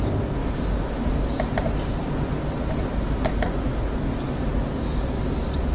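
Computer mouse button clicks: two quick double clicks about two seconds apart, then a single sharper click near the end, over faint steady background noise.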